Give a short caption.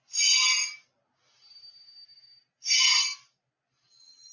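A person doing bhastrika pranayama's forceful yogic breathing.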